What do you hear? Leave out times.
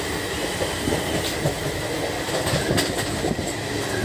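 Passenger train running along the track, heard from an open coach doorway: a steady rumble of wheels on rails.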